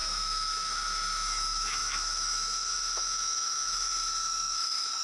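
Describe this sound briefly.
Brushless motor spinning a 3D-printed gyroscope flywheel at full speed: a faint, steady high whine in two pitches, with a few faint clicks.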